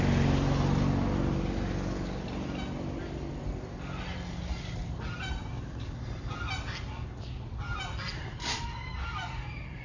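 A vehicle motor running with a steady low hum that fades out about three and a half seconds in, followed by geese honking in a run of short calls.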